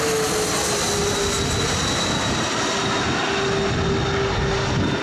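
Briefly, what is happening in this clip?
Twin-engine regional jet with rear-mounted engines passing low overhead on landing approach.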